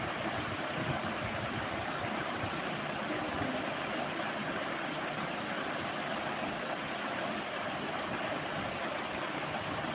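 Steady rushing air noise of a room ceiling fan running, even and unbroken.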